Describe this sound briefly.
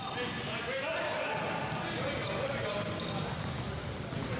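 Basketball being played in a large, echoing indoor hall: the ball bouncing on the court, a couple of short, high sneaker squeaks, and players' voices and calls throughout.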